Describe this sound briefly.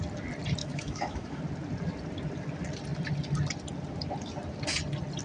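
Shallow river water lapping and trickling, with scattered small splashes and drips as Canada geese preen and dabble in it.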